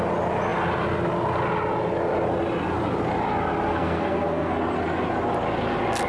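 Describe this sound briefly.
Police helicopter flying overhead: continuous loud engine and rotor noise over a steady low hum.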